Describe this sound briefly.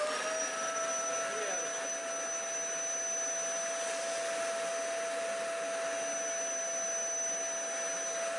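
Vacuum cleaner switched on.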